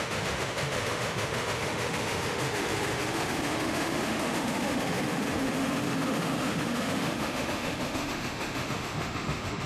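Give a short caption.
Western Maryland Scenic Railroad No. 734, a 2-8-0 steam locomotive, working under a heavy load with a rapid chuffing exhaust.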